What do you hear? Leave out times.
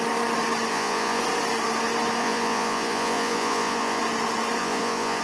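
Self-propelled tobacco harvester running steadily as it cuts and lifts whole tobacco plants.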